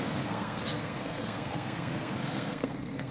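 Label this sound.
animal call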